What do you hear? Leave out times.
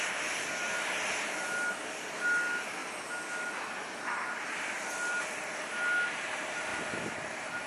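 Jet airliner engine noise carried across the airport as a steady rushing hum.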